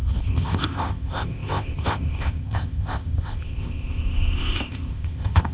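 Paintbrush stroking acrylic paint onto a wooden cutout: soft, faint brushing strokes about three a second, fewer after the first few seconds, over a steady low hum.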